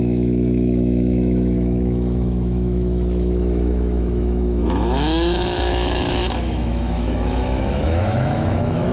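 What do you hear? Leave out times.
Car engines running.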